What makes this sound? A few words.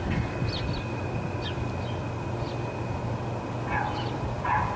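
dog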